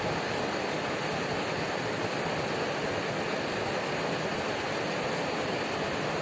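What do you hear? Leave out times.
Heavy rain hammering on a corrugated tin roof, a dense, steady patter of drops on the metal.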